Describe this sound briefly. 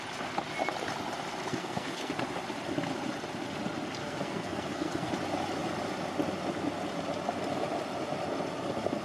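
A 4x4 van's engine running as the van drives into a river and wades across it, with water churning around the wheels. The sound fades steadily as the van moves away.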